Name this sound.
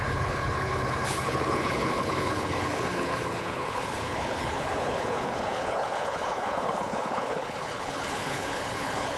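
freight train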